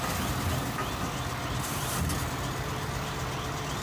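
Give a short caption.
Heavy dump truck's diesel engine running as the truck tips and spreads its load of dirt and rock.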